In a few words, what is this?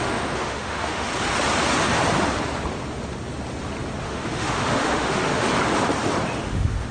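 ocean waves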